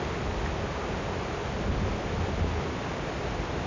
Outdoor Ambience - - Stereo Out
Subtle and general external atmosphere
Ambience, ambient, atmos, atmosphere, field-recording, outdoors, outside, Tone